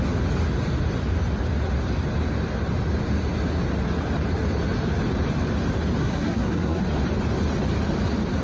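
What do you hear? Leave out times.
Two freight trains rolling past on adjacent tracks: a steady low rumble of steel wheels on rail.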